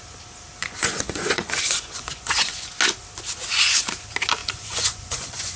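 Cardstock being handled on a paper trimmer: soft rustles and sliding scrapes of card, with a few sharp clicks, the sharpest about a third of half a second in and just over two and a half seconds in.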